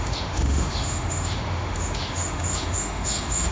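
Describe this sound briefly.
High, thin bird call notes from varied tits.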